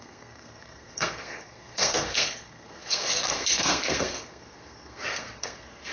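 Siberian husky's claws and paws scrabbling and tapping on a hardwood floor as it pounces, in bursts of quick clicks and scrapes, busiest from about one and a half to four seconds in.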